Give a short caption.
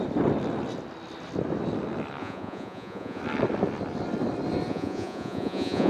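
Thunder Tiger Raptor G4 E720 electric RC helicopter flying 3D aerobatics at a distance, its rotor making a continuous whirring hum, with people talking over it.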